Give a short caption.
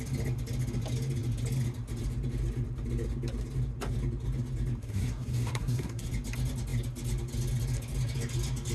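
Chevrolet 454 big-block V8 idling steadily with a lumpy cam, running through long-tube headers and dual Flowmaster exhaust.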